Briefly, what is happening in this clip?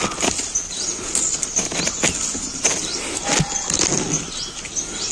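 Hand pruning shears snipping the stems of young apple fruitlets while thinning a cluster: several sharp clicks.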